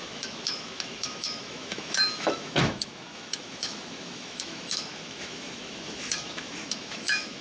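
Hammer tapping on a Toyota Hilux front wheel hub and brake disc to seat a freshly greased wheel bearing part: sharp, irregular metal taps, each ringing briefly. There is one heavier thump about two and a half seconds in and a quick run of taps near the end.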